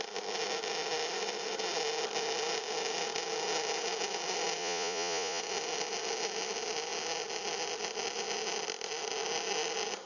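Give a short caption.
CO2 MIG welding arc on steel plate, solid steel wire fed by a Novoarc MIG-200GB welder at a low current setting.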